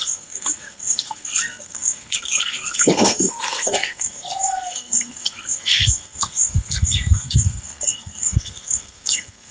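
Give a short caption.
Close-up eating sounds from hand-eating rice: scattered wet mouth clicks and chewing.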